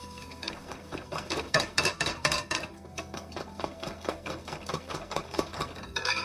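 Silicone-coated balloon whisk beating eggs and sugar in a glass bowl: rapid, rhythmic strokes of the wires clicking and scraping against the glass, several a second. The strokes grow louder about one and a half seconds in and again near the end. The egg mixture is being warmed to 50 °C as it is whisked.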